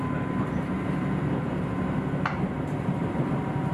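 JR Shikoku tilting diesel limited express train heard from inside the passenger cabin as it runs along the track: a steady low engine drone under rolling wheel-on-rail noise. A single sharp click comes about two and a half seconds in.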